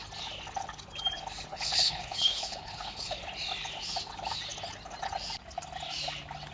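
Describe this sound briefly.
A flock of common starlings chattering.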